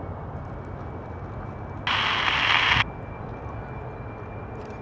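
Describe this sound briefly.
Boeing 747-400 freighter with four General Electric CF6-80C2B5F turbofans climbing out after takeoff: a steady jet rumble with a thin, steady high whine.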